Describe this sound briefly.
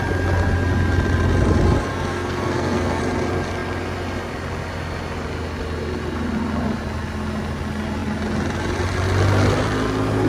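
ATV (quad) engine running and being revved.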